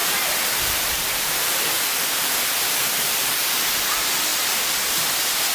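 Waterfall falling over rocks into a pool: a steady, loud rushing of water.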